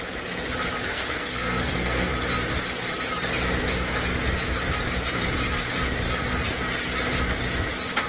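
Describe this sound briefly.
Fiat 640 tractor's four-cylinder diesel engine running steadily under load, driving a Galligani 4500 square baler through its PTO as the baler picks up and packs hay, with faint, regular clicking from the machinery.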